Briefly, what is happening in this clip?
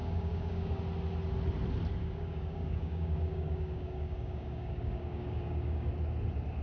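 Riding inside a moving İETT city bus: a low, steady engine rumble with road noise, the engine note sliding up and down as the bus changes speed.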